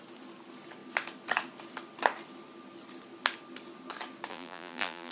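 A deck of tarot cards being shuffled by hand: irregular soft clicks and slaps as the cards strike and slide against each other, over a faint steady hum.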